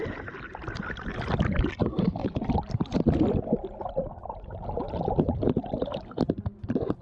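Wet plastic sheeting crinkling and rubbing close to the microphone in dense crackles, with water splashing and sloshing underneath.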